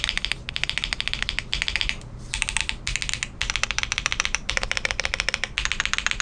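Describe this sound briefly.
Mechanical keyboard fitted with Akko V3 Pro switches being typed on: a fast, steady run of keystroke clacks.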